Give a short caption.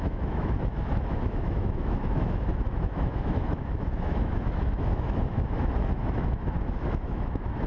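Steady, loud rush of wind and road noise from a convertible cruising at highway speed with the top down, heaviest in the low rumble, with wind buffeting the microphone.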